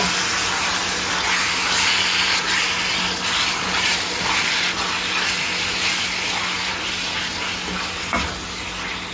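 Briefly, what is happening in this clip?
Ground beef sizzling in a cast-iron skillet, with a spatula repeatedly scraping and stirring the meat against the pan.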